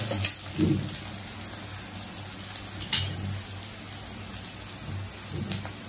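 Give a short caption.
Chopped onions frying in hot mustard oil in a kadai with a steady sizzle. A spatula scrapes and clicks against the pan now and then as they are stirred.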